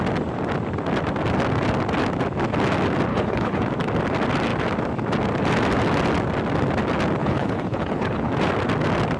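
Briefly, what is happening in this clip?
Wind buffeting the microphone at an open carriage window, over the steady rumble and clatter of a passenger train running on the rails.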